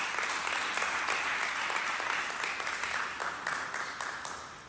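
A group of people clapping together in steady applause, which dies away in the last second.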